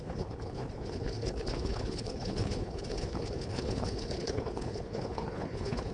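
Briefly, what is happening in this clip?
Steady rushing wind and road noise on a bicycle-mounted camera's microphone while riding.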